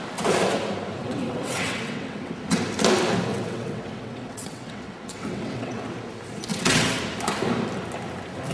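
Large painted board panels of a wheeled cabinet structure being pulled open and swung into place by hand: a few short scrapes and knocks, the loudest about six and a half seconds in.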